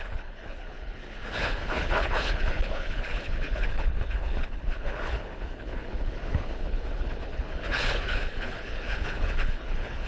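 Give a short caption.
Surf crashing and wind rumbling on a body-worn camera microphone, with the rough rhythmic clatter of a spinning reel being cranked while fighting a fish.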